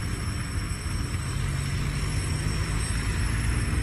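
2TE10M diesel locomotive's two-stroke opposed-piston 10D100 engines running with a low, steady rumble as it approaches hauling a freight train.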